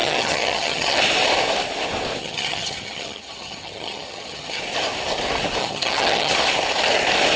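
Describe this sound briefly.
Skis hissing and scraping over snow during a run, the sound swelling with each turn several times and easing between.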